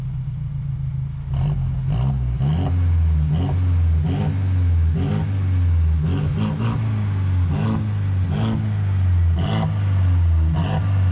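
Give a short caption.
Mercedes E200 (W213) turbocharged four-cylinder revved hard through a de-silenced exhaust with its stock mufflers removed.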